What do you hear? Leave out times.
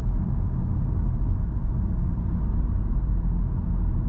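Inside the cabin of a 2022 Volkswagen Golf GTI (MK8) with its stock exhaust, driving in normal mode: a steady low engine hum and road rumble.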